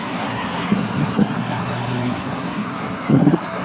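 Steady outdoor background noise of wind on the microphone over a low traffic hum, with a brief low bump about one and a half seconds in and a louder one near the end.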